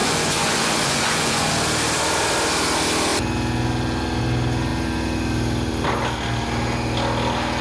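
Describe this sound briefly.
Avant CH100 hydraulic wood chipper driven by an Avant 635 compact loader's engine, running steadily while branches are fed into it.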